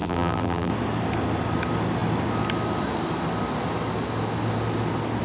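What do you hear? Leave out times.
Cessna 172M single-engine propeller plane flying over, its four-cylinder engine and propeller making a steady, even drone, with a couple of faint clicks.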